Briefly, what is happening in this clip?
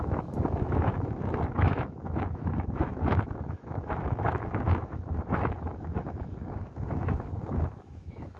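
Wind buffeting the microphone in uneven gusts on the open deck of a moving ferry.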